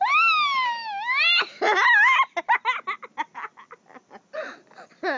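A young boy squealing in long, high, gliding shrieks, then a run of quick short giggles, and one more short falling squeal near the end.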